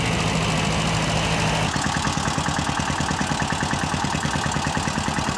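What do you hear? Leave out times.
Vintage tractor engines running while pulling ploughs: a steady, even-pulsing engine note.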